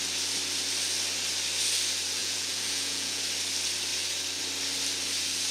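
A motorboat's engine running at a steady pitch under a constant hiss of wind and rushing water.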